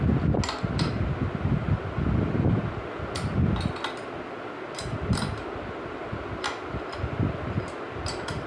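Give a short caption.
Small hand tool clicking and clinking on the hub bolts of a motorcycle rear wheel as they are tightened, with irregular dull knocks from handling the wheel hub, over a steady background hum.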